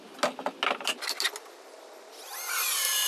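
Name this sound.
cordless drill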